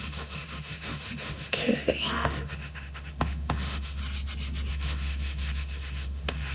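Oil pastel rubbed back and forth across paper in faint, quick scratchy strokes.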